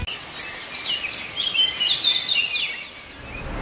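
Birds chirping: a run of short, quick rising and falling calls, which fade about three seconds in, leaving a faint low steady hum.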